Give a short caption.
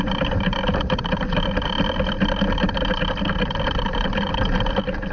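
Miniature 7¼ in gauge steam locomotive pulling away and running along the track.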